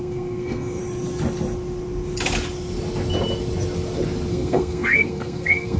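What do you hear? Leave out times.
Steady electrical hum inside a Randen high-floor tram as it stands on the street track.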